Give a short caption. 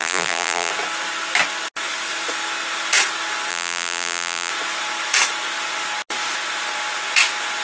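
Computer on an open test bench running: a steady whir and hum from its fans.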